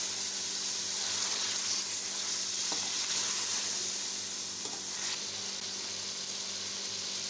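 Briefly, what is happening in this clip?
Chicken and tomato masala sizzling steadily in a cooking pot on the stove.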